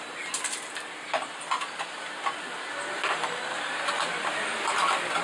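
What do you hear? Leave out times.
Scattered clicks and light knocks of hard plastic as a Fiat Uno's tail-light lens is unclipped and the reverse-light bulb is worked in its socket.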